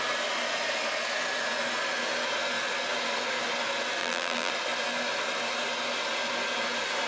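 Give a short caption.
Hand-held hair dryer running steadily.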